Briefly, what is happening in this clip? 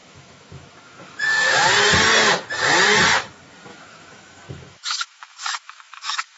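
Cordless drill pre-drilling screw holes in PVC board: short runs of the motor, the pitch rising and falling as it spins up and slows, with pauses between holes.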